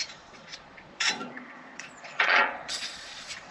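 Light handling noise of a hand tool and lubricant applicator working into a galvanised boat-trailer fitting: a few small metallic clicks and rubs, then a brief hiss near the end.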